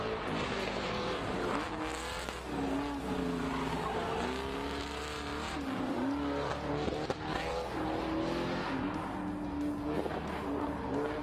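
Square-body Chevrolet pickup's engine revving up and down as it is driven hard through an autocross course, its pitch rising and falling repeatedly, with tires squealing through the turns.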